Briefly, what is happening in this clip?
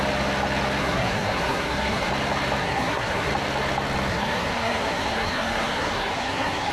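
Diesel engine of heavy earthmoving equipment running steadily at an even speed, with no revving.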